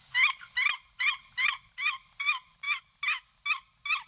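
Wooden turkey box call worked in a run of about eleven evenly spaced hen yelps, roughly two and a half a second, each yelp breaking from a higher note down to a lower one.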